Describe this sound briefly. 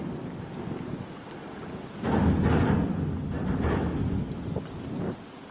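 Wind buffeting the microphone in the open air.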